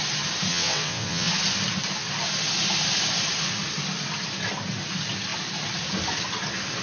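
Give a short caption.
Water running from a kitchen tap over the outside of a saucepan of toffee just off the heat at hard-crack temperature, cooling the pan quickly.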